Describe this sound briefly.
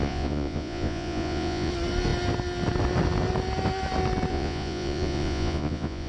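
Kawasaki sport bike's engine running under the rider, heard from a camera on the bike. Its pitch climbs and falls repeatedly as the throttle is opened and eased through the bends.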